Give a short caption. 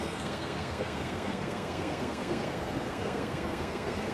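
Running-water ambience, like a stream, fading in gradually, with short high chirps at intervals, some broken into quick trills.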